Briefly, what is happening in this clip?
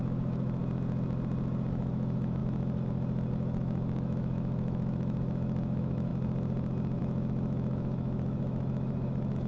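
Engine of a Mercedes-Benz Citaro facelift city bus idling steadily with a low, even hum.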